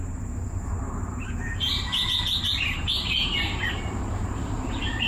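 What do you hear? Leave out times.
Caged red-whiskered bulbul singing: short, chirpy phrases in quick succession, with a few brief pauses.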